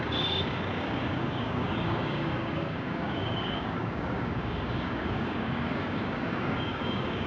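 Dense road traffic passing close by: engines of buses, trucks, auto-rickshaws and motorcycles running in a steady roar, with a short high horn beep about half a second in.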